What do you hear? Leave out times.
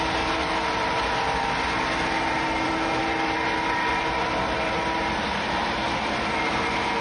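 Model trains running on a layout: a steady whirr of small electric motors and metal wheels rolling on track, with several held whines.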